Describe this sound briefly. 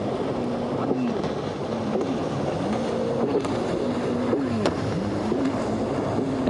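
Outboard engines on center-console boats running through rough inlet chop over the wash of water and wind.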